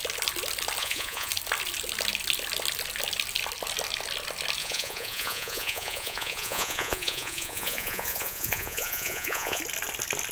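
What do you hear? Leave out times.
Rainwater falling from above into a plastic tub already full of water: continuous splashing made of many small drop impacts, steady throughout.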